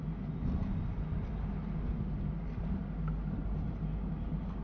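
A motor running steadily: a low, even hum with a rumble beneath it.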